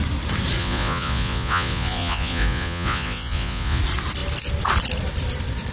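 Keys jangling with scattered light metallic clicks as a padlock on a steel gate is handled and unlocked.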